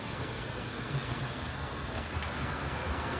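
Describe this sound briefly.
Street traffic.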